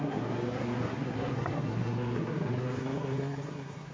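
Side-by-side UTV engine running steadily as the vehicle drives along a dirt track, its pitch shifting a little; the sound fades away near the end.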